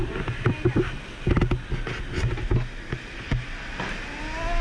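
Repeated low thumps and knocks from a handheld camera being carried along, with a faint voice in the background about four seconds in.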